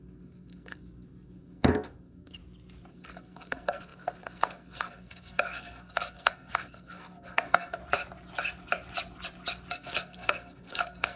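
A metal spoon stirring thick beer tempura batter in a stainless steel mixing bowl, clinking against the bowl about four or five times a second. It comes after a single loud knock about one and a half seconds in.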